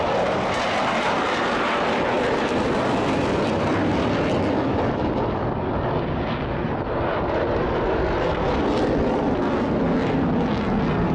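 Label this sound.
jet engine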